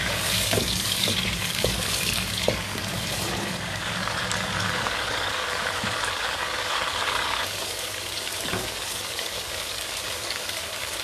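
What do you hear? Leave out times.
Sliced tomatoes, onion and green chillies sizzling in hot oil in a non-stick pot, with a wooden spatula scraping and stirring them.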